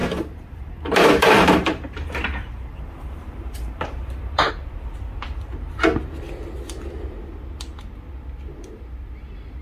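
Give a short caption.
Handling noise: scattered clicks, knocks and rustles as a plastic Marantz remote control is picked up and moved about.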